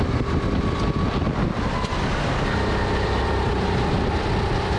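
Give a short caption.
Honda GX270 single-cylinder four-stroke engine of a SODI RT10 rental kart running at speed, its pitch rising and falling gently with the throttle.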